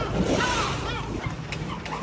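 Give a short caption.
A bird calling repeatedly from a sea cliff: a run of short calls, each rising and falling in pitch, over the steady low rumble of the boat and wind.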